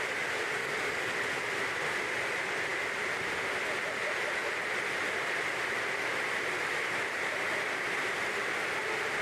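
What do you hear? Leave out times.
Heavy rain pouring down in a steady, loud, unbroken rush, with faint voices under it.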